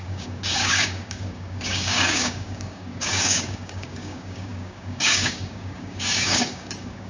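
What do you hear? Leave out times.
Kitchen knife slicing through a hand-held sheet of paper again and again.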